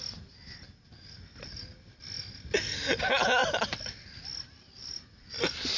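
A man laughing in a loud burst of about a second, about three seconds in, with another laugh starting near the end. Crickets chirp steadily in short repeated pulses underneath.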